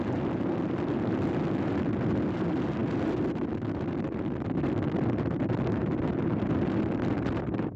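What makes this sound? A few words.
wind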